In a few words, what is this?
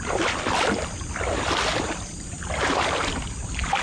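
footsteps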